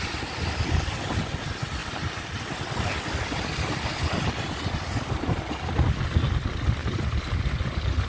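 Continuous street traffic of many motorbikes on a wet road, heard from a moving motorbike, with wind buffeting the microphone in uneven low gusts.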